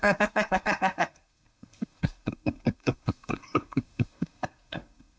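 A man laughing: a quick run of about ten short 'ha' pulses in the first second or so, then slower, fainter giggles that die away about five seconds in.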